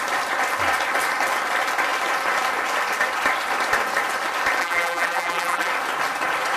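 A large audience applauding: many people clapping in a steady, sustained round.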